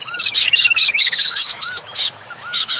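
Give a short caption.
Female white-rumped shama (murai batu) calling.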